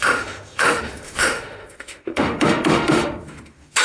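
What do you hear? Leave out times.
Hammer blows on the metal of a baler gearbox being dismantled, knocking the cover plate or shaft loose.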